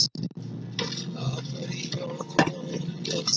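Low, steady car-cabin noise with scattered light clicks and rustles. One sharp click comes about two seconds in.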